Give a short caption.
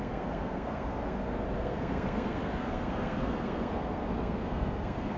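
Steady city road traffic noise of passing cars, heard from a moving bicycle with wind rumbling on the microphone.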